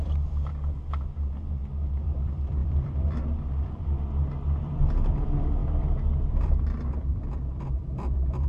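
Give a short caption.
Steady low rumble of a detachable chairlift ride heard from inside the closed bubble, with wind buffeting.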